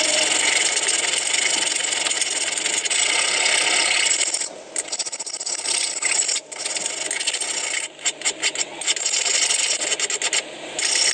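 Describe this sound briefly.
A flat hand file rasping back and forth across a metal bracket held in a bench vise.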